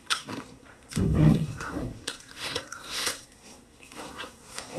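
A man chewing pork momo dumplings close to the microphone: wet mouth sounds with scattered short clicks, and a louder low sound about a second in.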